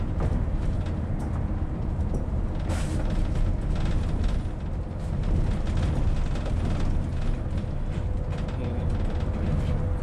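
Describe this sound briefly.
The cabin of a moving bus: a steady low rumble of engine and road, with frequent short rattles and clicks from the bodywork and fittings.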